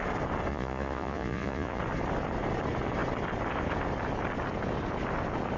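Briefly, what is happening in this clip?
Honda Titan 125 motorcycle's single-cylinder four-stroke engine running steadily while riding along a dirt road, mixed with steady wind and road noise.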